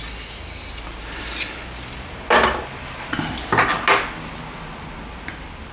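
Hard plastic parts being handled and set down: one sharp knock about two seconds in, then a couple of lighter clicks about a second later.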